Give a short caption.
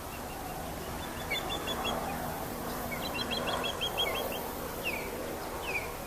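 Osprey calling.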